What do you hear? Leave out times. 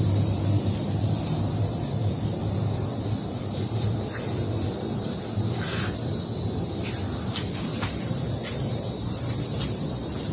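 A steady, high-pitched chorus of insects that never breaks, with a few faint clicks here and there.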